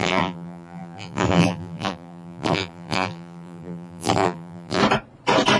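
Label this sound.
dog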